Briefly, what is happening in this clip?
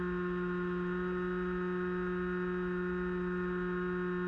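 Onboard electric motor and propeller of a Finwing Penguin RC plane whining steadily in flight, with low wind noise beneath.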